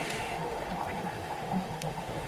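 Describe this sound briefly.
A scuba diver breathing underwater through a regulator, heard from the camera.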